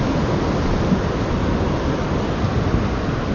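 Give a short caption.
Steady rushing noise that slowly fades.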